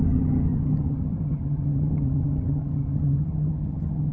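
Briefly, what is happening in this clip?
2017 Mustang GT's 5.0 Coyote V8 running through a Ford Performance (Borla S-Type-based) exhaust while driving, heard from inside the cabin.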